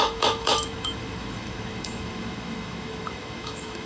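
Hammer striking a bolt used as a drift in the hub of a steel brake drum: four quick metal-on-metal blows in the first second, with the drum ringing on for about a second after the last one.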